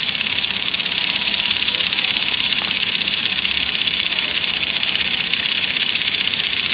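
Small solar-powered motor and plastic gearbox of a kit-built toy dog running, a steady buzzing whir as it walks.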